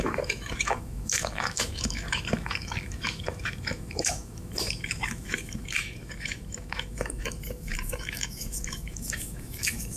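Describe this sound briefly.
Close-miked chewing of creamy pasta with chicken: wet mouth clicks and smacks throughout.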